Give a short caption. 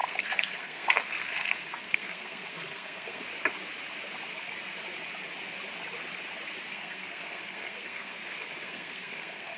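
Shallow rocky stream running steadily.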